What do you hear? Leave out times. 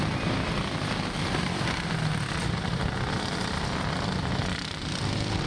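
Small racing kart engines buzzing as several karts run on a dirt oval. The sound swells and eases a few times.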